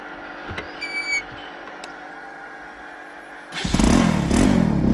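Bajaj Pulsar NS200 single-cylinder motorcycle engine cuts in suddenly about four seconds in and runs loudly, its pitch rising and falling with a blip of the throttle. Before that there is a quieter steady background with a short high chirp about a second in.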